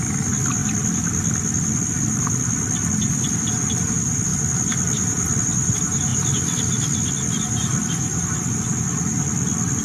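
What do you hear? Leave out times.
Forest insects droning: a steady high-pitched insect whine with a few short chirping trills, over a low steady rumble.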